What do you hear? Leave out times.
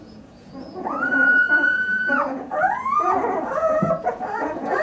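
A litter of two-week-old English setter puppies whimpering and squeaking.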